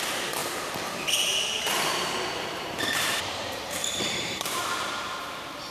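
Badminton rally: sharp racket strikes on the shuttlecock at irregular intervals, mixed with short high squeaks of court shoes on the floor.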